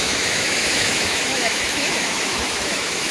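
Small waves washing onto a sandy shore, a steady rushing noise, with wind buffeting the microphone underneath.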